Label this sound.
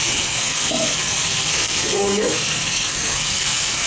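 frying batter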